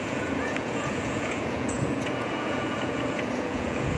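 Steady background hiss and hum with no distinct event. A pencil drawn along a ruler on paper is at most faintly present.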